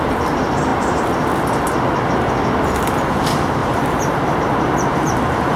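Steady outdoor background rush, with a few faint light taps of a great tit pecking at peanuts in a wire-mesh feeder. Three short high chirps come about four to five seconds in.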